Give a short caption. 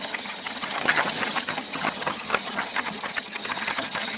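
Mountain bike ridden fast over a dirt forest trail: steady tyre and rolling noise with the bike rattling and clicking over roots and bumps.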